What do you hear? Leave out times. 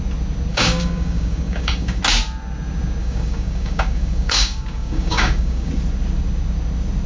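Inside the cab of a DDZ double-deck electric train.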